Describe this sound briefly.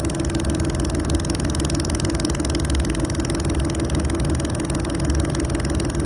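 Handheld laser welding machine welding 1 mm stainless steel sheet.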